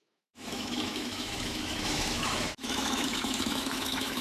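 Water from a flood-and-drain hydroponic system's black poly-pipe return line pouring and splashing into the water of the reservoir bucket, a steady rush that starts under half a second in and breaks off for an instant about two and a half seconds in.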